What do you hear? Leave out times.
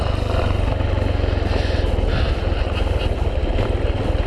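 Yamaha XTZ 250 Lander's single-cylinder four-stroke engine running steadily as the motorcycle rides along a dirt road.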